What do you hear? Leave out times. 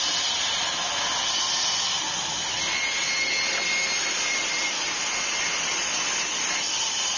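Large vertical band saw running steadily and cutting a timber log, with a steady high-pitched tone above the sawing noise.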